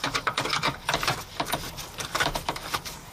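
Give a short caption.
Irregular clicks, knocks and rattles of hands working loose plastic dashboard trim, wiring and connectors in a car's dash.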